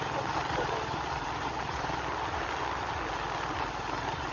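Motorcycle engine running at a steady cruise while riding, with steady wind and road noise rushing past the microphone.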